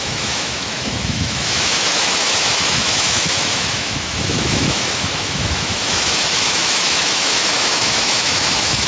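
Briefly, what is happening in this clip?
Typhoon winds gusting with heavy rain.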